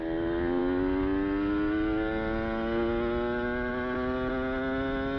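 Kawasaki Ninja RR's two-stroke single-cylinder engine breathing through an ABRT20 aftermarket exhaust, pulling under throttle with its pitch climbing steadily as the revs rise through the gear.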